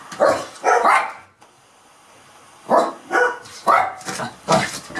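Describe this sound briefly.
Small dog barking and yipping in rapid strings.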